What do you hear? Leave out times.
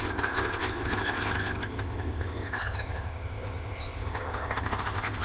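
Small crawler bulldozer's diesel engine running under load as it pushes soil with its blade.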